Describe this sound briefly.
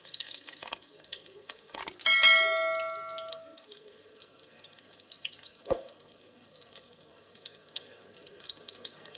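Batter-coated kakrol (spiny gourd) slices deep-frying in hot refined oil in a wok, sizzling and crackling steadily.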